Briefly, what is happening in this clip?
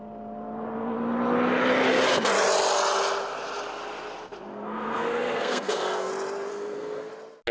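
Two cars speed past one after the other, each engine note climbing as it approaches and dropping in pitch as it goes by.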